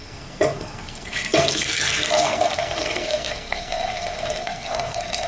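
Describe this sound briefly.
Cooking water from pressure-cooked horse gram poured from an aluminium pressure cooker into a stainless steel vessel.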